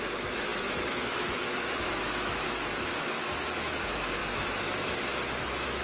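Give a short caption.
Steady loud drone of a small propeller aircraft's engine, mixed with wind rushing in through the open jump door, heard from inside the cabin at altitude.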